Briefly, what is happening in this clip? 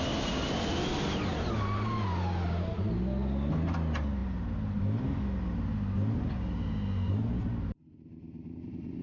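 Superstock pulling tractor's engine running flat out under load on a tractor pull.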